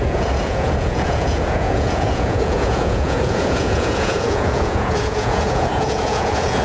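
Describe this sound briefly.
Freight cars of a Union Pacific manifest train, centerbeam flatcars loaded with lumber, rolling past close by: a steady, loud noise of steel wheels running on the rails.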